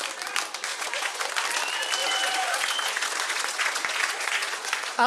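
Audience applauding and laughing after a joke, with dense clapping throughout. A man's voice cuts in near the end.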